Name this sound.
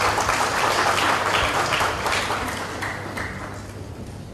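applause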